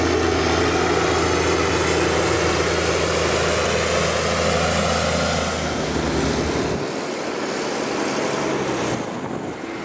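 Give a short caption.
Tractor diesel engines working on a silage pit.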